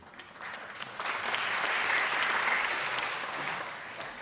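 Audience applauding, building about half a second in and dying away near the end.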